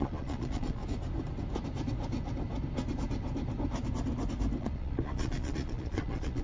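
A coin scratching the coating off a scratch-off lottery ticket in rapid short strokes, several strokes a second, over a low steady rumble.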